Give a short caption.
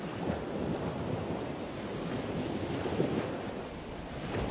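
Small waves breaking and washing up a sandy beach.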